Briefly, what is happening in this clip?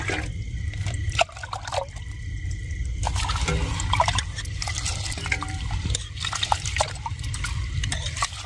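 Rice being washed by hand in water in an aluminium pot: irregular splashing and sloshing, with short clicks as the hand stirs and rubs the grains.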